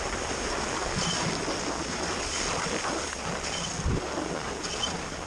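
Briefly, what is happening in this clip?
Skis sliding and carving on groomed snow, a steady hiss with short scraping edge sounds, and wind buffeting the microphone with a few low thumps.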